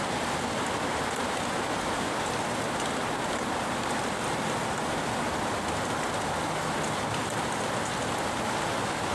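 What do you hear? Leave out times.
Steady rain falling, an even hiss, with a few sharp drips landing close by now and then.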